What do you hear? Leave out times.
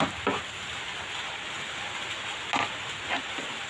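Fingers tapping and handling a home theatre speaker box.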